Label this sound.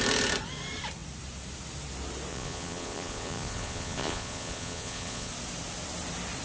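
power tool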